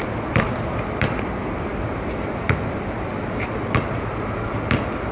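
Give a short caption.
A basketball bouncing on an outdoor hard court: about nine separate thumps at uneven intervals, over steady low background noise.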